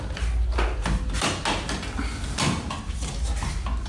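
A few sharp clicks and knocks of a metal wall spotlight and a hand tool being handled as the fixture is unscrewed from the wall, over a low rumble.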